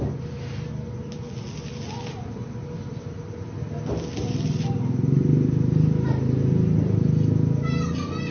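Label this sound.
arc welder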